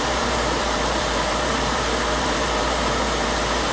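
Steady background hiss with a low hum underneath and no distinct sounds.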